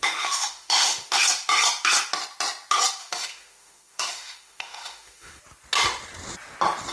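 Metal spoon scraping the inside of a bowl to empty a wet mixture into flour: a quick run of short scrapes, then a pause, one more stroke, and a longer scrape near the end.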